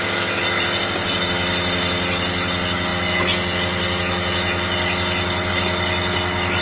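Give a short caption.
Electric vacuum pump running steadily with an even hum as it pumps the air out of a glass bell jar.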